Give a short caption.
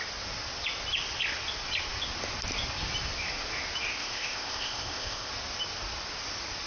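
Forest ambience: a steady high-pitched insect trill with scattered short bird chirps.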